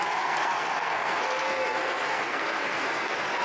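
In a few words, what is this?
audience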